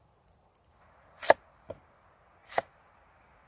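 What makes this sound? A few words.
pouring liquid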